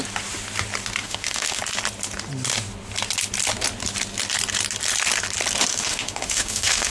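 Cellophane wrapper of a trading card pack crinkling in the hands as it is unwrapped: a dense run of irregular crackles from about a second in.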